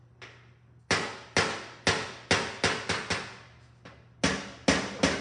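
Body hammer striking a car fender panel with a dolly held behind it: about a dozen sharp metallic clangs, each ringing out briefly, starting about half a second in, with a couple of lighter taps among them. This is hammer-and-dolly work to raise a low spot in the panel.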